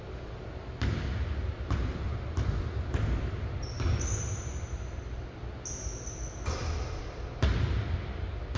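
Basketball bouncing on a hardwood gym floor as a player dribbles and shoots, a handful of sharp bounces echoing in the big hall. Two brief high sneaker squeaks on the floor about three and a half and five and a half seconds in.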